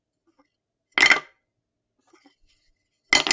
Sound effects > Objects / House appliances
wooden utensils b
Picking up and dropping a wooden spoon on a countertop multiple times.